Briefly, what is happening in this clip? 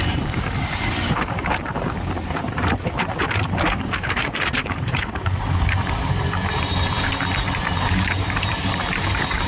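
Motorcycle engine running steadily at a cruising speed of about 55 km/h, a low even hum, with wind on the microphone.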